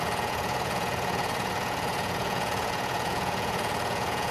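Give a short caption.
Home-movie film projector running: a steady mechanical whir that holds even throughout.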